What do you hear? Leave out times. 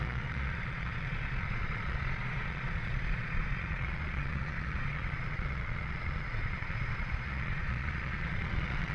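BMW S1000 XR's inline four-cylinder engine idling steadily with the bike at a standstill.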